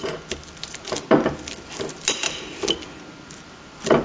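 Bananas being mashed with a fork in a cooking pot: soft squishing with scattered clicks of the fork against the pot, the sharpest about two seconds in.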